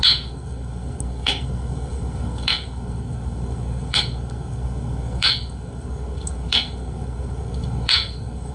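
Seven sharp clicks, evenly spaced about a second and a quarter apart, made by a person's hands and jaw as a body trick: fingers interlocked, with the clasped hands pressed against the jaw and cheek.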